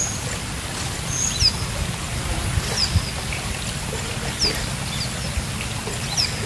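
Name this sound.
bird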